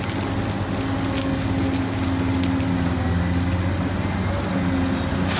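Diesel engine of a large Caterpillar hydraulic excavator running steadily under load as it digs and loads a dump truck, with a louder noisy burst near the end.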